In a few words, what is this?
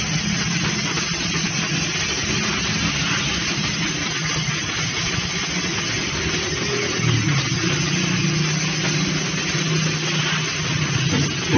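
spray gun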